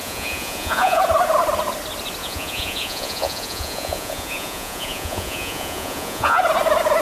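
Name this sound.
wild turkey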